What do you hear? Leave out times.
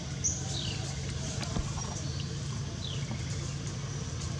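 Outdoor ambience.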